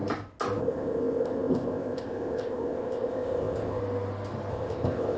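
GDO Roll 55 garage roller door motor running the door down: a click about half a second in, then a steady hum with a constant whine and a regular light ticking as the slats roll down. The door is being run down while its travel limits are set.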